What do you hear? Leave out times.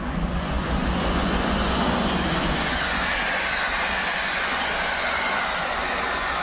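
Passenger train approaching and running through the station.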